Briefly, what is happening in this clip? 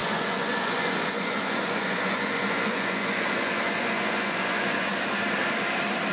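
New Holland combine harvester working close by, cutting wheat: the engine and threshing machinery run with a loud, steady noise.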